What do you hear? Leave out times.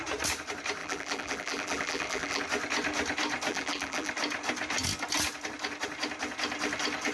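Vintage Associated Chore Boy hit-and-miss stationary engine running, with a fast steady mechanical clatter from its moving parts.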